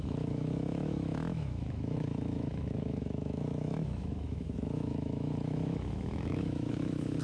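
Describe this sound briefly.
Yamaha WR 250 F dirt bike's single-cylinder four-stroke engine under way off-road, its revs rising and falling again and again as the throttle is opened and closed.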